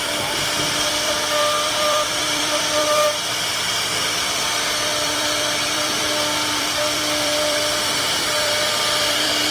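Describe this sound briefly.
CNC router spindle running steadily while carving wood: a continuous whine over an even hiss of cutting.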